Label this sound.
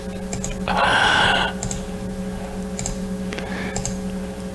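mouse click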